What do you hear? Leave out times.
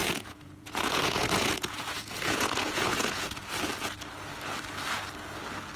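A soap-lathered, coarse-pored natural car-wash sponge being squeezed and kneaded by hand: wet, crackling squelches of foam and sponge in irregular bursts.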